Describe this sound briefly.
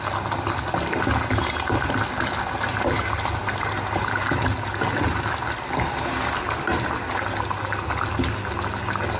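Thick chicken curry gravy bubbling as it simmers in a kadai, a steady bubbling with scattered small pops. A few light knocks of a ladle against the pan come in as the gravy is stirred.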